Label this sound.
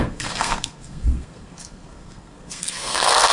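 aerosol can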